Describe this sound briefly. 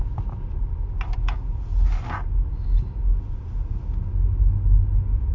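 Car driving on a snow-covered highway heard from inside the cabin: a steady low road and engine rumble.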